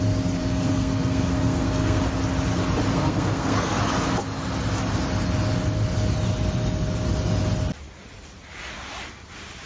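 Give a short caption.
Loud steady outdoor noise with a low machine hum running through it, as from an engine or motor nearby.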